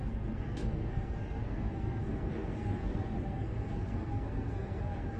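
Inside a Guangzhou Metro Line 6 linear-induction-motor train car running between stations: a steady rumble with a thin, even whine. A single click about a second in.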